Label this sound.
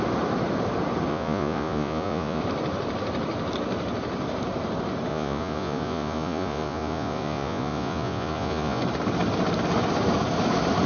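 boat engine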